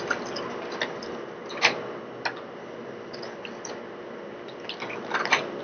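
Fingers pulling at fried chicken and dabbing it in cheese sauce in a paper fry wrapper: faint sticky squishes, small clicks and paper crinkles, with two louder rustles about one and a half and five and a half seconds in.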